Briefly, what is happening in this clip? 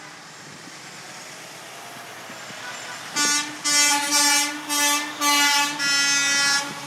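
Semi-truck air horns blowing as tractor-trailers drive past over the drone of their diesel engines.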